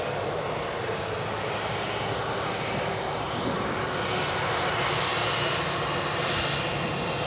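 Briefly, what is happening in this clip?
A Boeing 787's two Rolls-Royce Trent 1000 turbofan engines running at taxi power as the airliner taxis, a steady jet rumble with whining tones that drift slowly in pitch.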